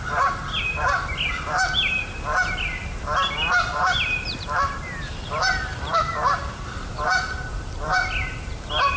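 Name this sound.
birds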